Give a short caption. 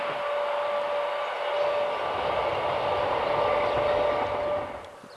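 A Rhaetian Railway electric train running along the track.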